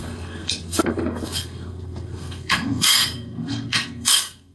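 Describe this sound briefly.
Steel hammer striking a punch against the aluminium crankcase of an old STIHL two-stroke chainsaw, knocking the crankcase apart.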